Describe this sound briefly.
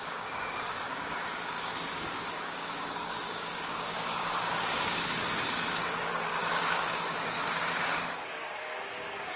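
A Piper PA-31 Navajo's twin piston engines and propellers running at power, blowing snow off the airframe.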